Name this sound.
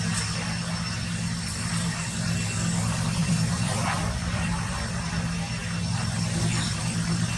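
engine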